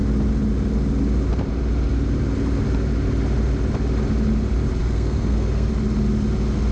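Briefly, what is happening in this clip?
Motorcycle cruising at steady road speed: the engine running evenly under a heavy rush of wind on a microphone mounted low by the front wheel.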